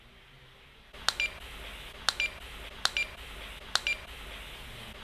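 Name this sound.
barcode scanner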